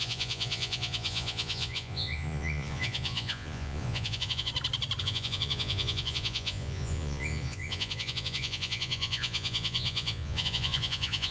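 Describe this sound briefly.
Tengkek buto (Javan kingfisher) calling in long runs of fast repeated high notes, broken by short pauses, over a steady low hum.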